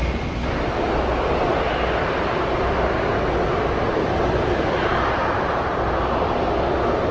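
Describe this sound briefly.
Jet airliner engines running loud and steady.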